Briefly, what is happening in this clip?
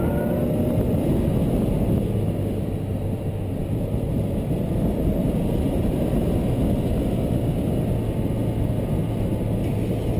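Loud wind rush and road noise on a camera moving at speed behind a downhill longboarder.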